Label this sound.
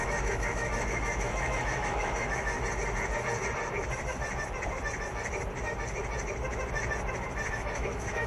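road noise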